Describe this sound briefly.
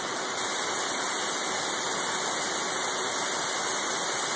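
Compressed air rushing through a small homemade metal turbine, a loud, even hiss that holds unchanged throughout.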